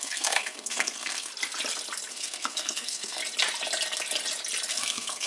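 Bottled spring water poured steadily into a pot of soup, a continuous splashing rush that stops near the end.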